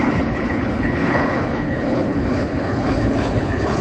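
Steady rumbling roar with a faint high whine that drifts slowly down in pitch.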